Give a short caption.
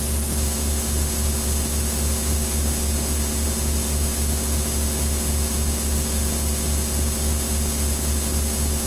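Blank videotape playing back: a steady hiss with a low electrical hum underneath, with no other sound.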